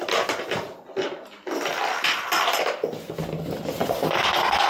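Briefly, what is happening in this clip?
A small hard object clattering and skittering over a wooden floor as a cat pounces on it and bats it about, in a run of quick knocks and rattles.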